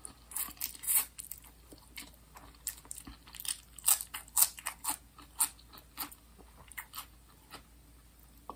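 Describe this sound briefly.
Close-up mouth sounds of eating instant noodles.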